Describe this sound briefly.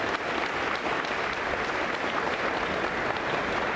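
A crowd of people applauding, a steady dense clapping.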